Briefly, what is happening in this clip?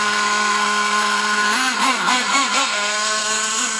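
Small nitro glow engine of a Traxxas T-Maxx RC monster truck running with a high, steady buzzing note.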